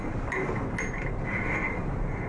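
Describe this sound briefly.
A few light metallic clicks and rubbing as small parts, the barrel nut among them, are handled and fitted at an AR-15 upper receiver clamped in a bench vise.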